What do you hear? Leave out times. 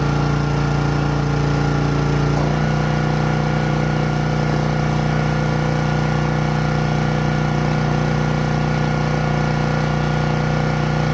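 Champion 27-ton log splitter's small gas engine running steadily while the hydraulic ram splits firewood rounds.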